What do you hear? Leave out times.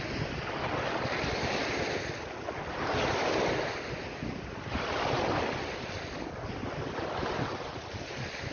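Small waves breaking and washing up a sandy beach.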